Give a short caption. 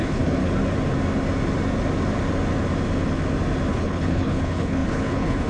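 Cabin noise of a Diamond DA40 light aircraft in flight: its piston engine and propeller running steadily, heard inside the cockpit as a constant, even drone.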